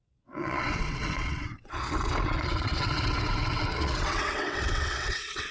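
Bear growling. After about a second of silence comes a short, rough growl, then after a brief break a longer growl lasting several seconds, with another one starting near the end.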